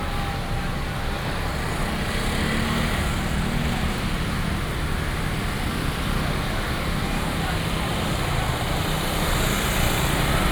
Ln., Minquan Rd., Zhongli Dist. - Traditional market
Walking in the Traditional market
Taoyuan City, Taiwan